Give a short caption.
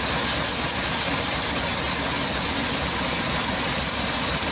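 Diesel engine of a wheel loader idling steadily.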